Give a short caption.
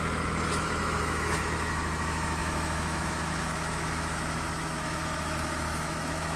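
Dasmesh 912 tractor-mounted combine harvester driven by a John Deere tractor, running steadily while harvesting: a constant engine drone with the noise of the cutting and threshing machinery over it.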